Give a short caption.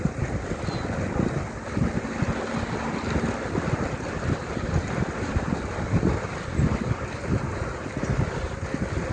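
Wind buffeting a phone's microphone as it is carried along, a steady rumbling rush.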